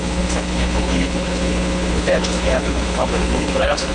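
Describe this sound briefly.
Loud, steady electrical mains hum on a meeting-room microphone and sound system: a low buzz with a stack of steady overtones. Faint distant voices murmur under it now and then.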